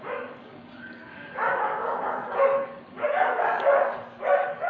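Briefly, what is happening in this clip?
A dog barking repeatedly, a run of about ten barks, some short and some drawn out.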